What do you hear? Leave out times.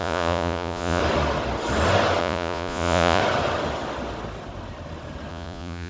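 1982 Triumph TR7's 2-litre four-cylinder engine running just after being started, its loudness rising and falling several times as it is blipped. It sounds well enough, with no smoke.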